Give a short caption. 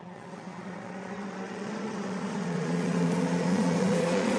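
Rally car engine at high revs, growing louder as it approaches.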